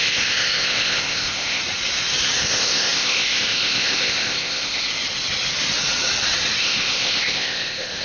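A steady hissing noise that swells and fades slightly.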